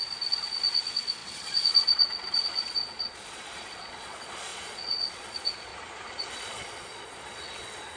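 High-pitched flange squeal from a Class 37 diesel locomotive's wheels as it rounds a curve into a station. The squeal pulses loudly for about the first three seconds, then fades to brief, broken squeaks over a faint running rumble.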